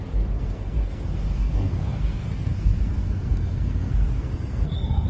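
Street traffic: cars and motorbikes driving past, a steady low rumble. A brief high tone sounds about four and a half seconds in.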